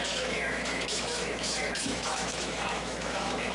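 Felt-tip marker scribbling on a paper coloring book: faint, irregular scratchy strokes.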